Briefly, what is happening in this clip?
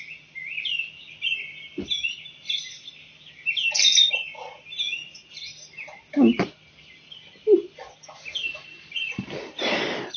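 Small songbirds chirping and twittering continuously from a bird-watching video played through a tablet speaker.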